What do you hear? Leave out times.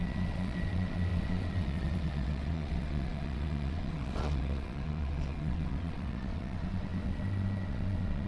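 Diesel railcar engines running steadily at a low drone.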